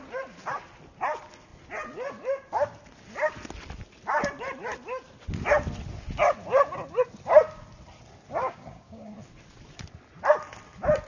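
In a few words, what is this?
dog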